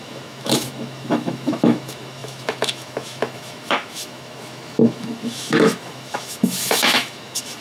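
Scattered clicks and knocks from handling a ratcheting RJ45 crimping tool and an Ethernet patch cable with its plastic plugs, with a short rustle of the cable near the end.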